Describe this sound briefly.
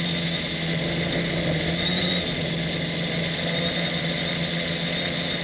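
Self-built Aeroquad quadcopter's electric motors and propellers whining steadily in flight, heard from a camera mounted on the frame. The pitch of the whine wavers a little as the motor speeds change.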